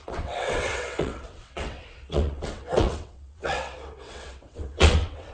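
Thumps of a person doing burpees with push-ups and lunges on a floor, as hands and feet land, coming irregularly with the loudest about four and a half seconds in, with hard breathing in between.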